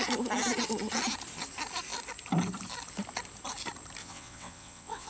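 A baby macaque crying in a wavering, bleat-like whine that fades out just over a second in, then one short, sharp cry dropping in pitch about two and a half seconds in, followed by a few faint chirps.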